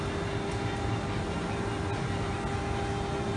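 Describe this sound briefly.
CNC router spindle machining a wooden door panel.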